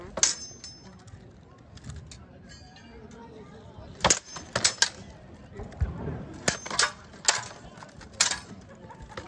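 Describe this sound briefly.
Steel swords striking plate armour and shields in an armoured sparring bout: about nine sharp metallic clangs at irregular intervals.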